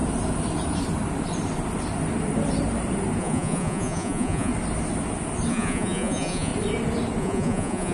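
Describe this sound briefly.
Steady high-pitched insect trilling, like crickets, with a few faint bird chirps scattered through it.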